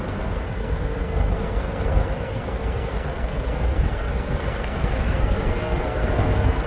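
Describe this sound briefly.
Mercedes-Benz Actros 1843 truck's 12.8-litre straight-six diesel idling steadily, with a few brief knocks along the way.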